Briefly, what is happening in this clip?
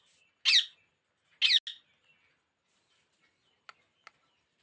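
Baby Indian ringneck parakeet calling.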